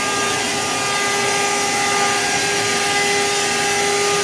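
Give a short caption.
Vacuum cleaner running steadily, its motor giving a constant whine over the rush of air.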